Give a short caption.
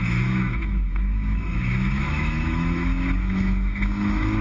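Race car engine heard from inside its stripped, roll-caged cockpit, suddenly loud as the car gets under way.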